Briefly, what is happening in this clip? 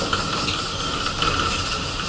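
Inside a city bus.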